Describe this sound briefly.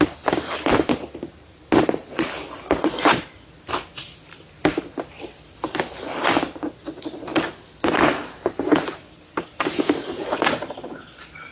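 Ice hockey stick snapping pucks off a homemade plastic shooting pad, shot after shot.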